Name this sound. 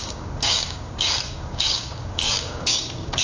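ratchet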